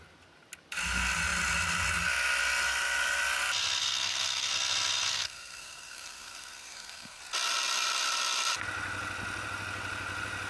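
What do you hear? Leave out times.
Small electric tyre pump running with a steady whir.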